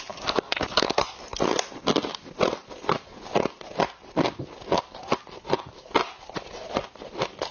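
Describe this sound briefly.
Freezer frost being bitten and chewed: rapid, continuous crunching of packed white frost between the teeth.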